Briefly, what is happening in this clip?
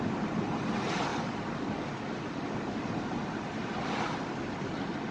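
Steady road and tyre noise inside a moving car's cabin, with a few brief whooshes as oncoming cars pass.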